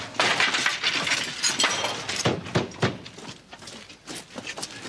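A pile of household junk clattering and clinking as people shove through it and knock it about. A dense run of scraping and rattling comes first, then several separate sharp knocks around the middle, then quieter clatter.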